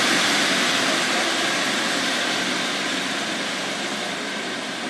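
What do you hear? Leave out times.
Class 153 diesel railcar's Cummins engine idling steadily.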